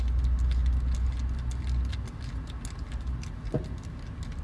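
Irregular small ticks and clicks of a precision screwdriver turning a tiny screw into a plastic toy car, with light handling of the toy, and one slightly louder click near the end.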